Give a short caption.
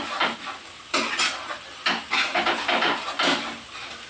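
A spatula scraping and knocking against a frying pan while upma is stirred on a gas stove.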